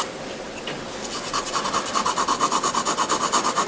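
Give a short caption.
A pencil shading on drawing paper, heard up close.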